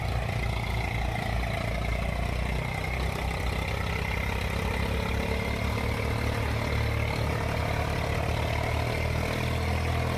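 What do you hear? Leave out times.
Steady running of a tractor-type engine at an even pace.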